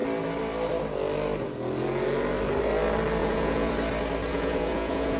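Pickup truck's engine revving hard during a tyre-smoking burnout, held at high revs. Its pitch dips briefly about one and a half seconds in, then climbs back up.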